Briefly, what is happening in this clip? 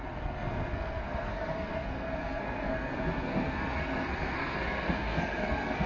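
Sheffield Supertram tram running past on street rails.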